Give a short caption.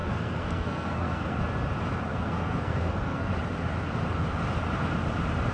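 Loaded inland motor cargo ship passing on the river: a steady low diesel engine drone under wind noise on the microphone and moving water.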